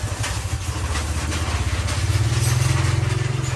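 A small engine running steadily at a low, throbbing pitch, growing a little louder about halfway through, with faint clinks of a metal ladle in an aluminium pot.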